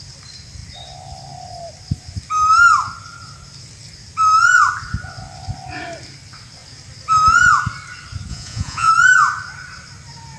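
A bird calling repeatedly: four loud, short calls, each with a quick rise and fall in pitch, alternating with three softer, lower calls that sag slightly at the end. A faint steady high-pitched drone, like insects, runs underneath.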